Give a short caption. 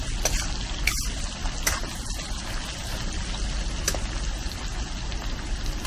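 Pork and vegetables stir-frying in a wok: a steady sizzle.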